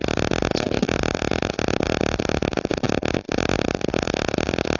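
Stylus scratching and tapping on a tablet's glass screen while handwriting, a rapid, irregular run of small clicks over a steady noisy hiss.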